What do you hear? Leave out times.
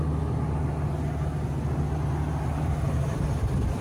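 Ford Triton V10 gasoline engine of a 2003 F450 Super Duty truck idling steadily.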